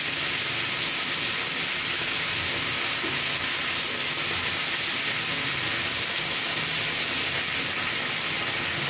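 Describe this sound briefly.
Moringa drumstick pieces frying in hot oil in a nonstick pan: a steady sizzle.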